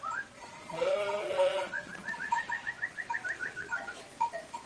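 A flock of sheep bleating, with one loud wavering bleat about a second in. A quick run of short, high rising notes repeats several times a second in the middle.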